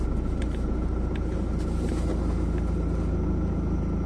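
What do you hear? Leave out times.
Car driving slowly, heard from inside the cabin.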